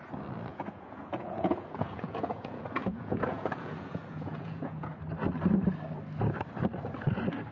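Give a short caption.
Aggressive inline skates rolling on a concrete skatepark, with a series of sharp clacks and knocks from skate landings and contact with the concrete ledge.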